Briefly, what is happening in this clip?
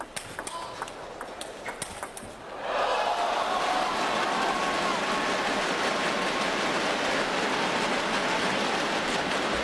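Table tennis rally: the ball clicks off the paddles and the table in quick, irregular hits.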